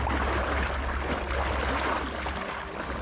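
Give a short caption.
Wind rumbling on the microphone over the rush of lake water lapping at the shore.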